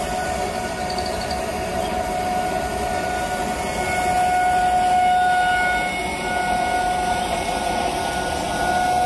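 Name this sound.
warning siren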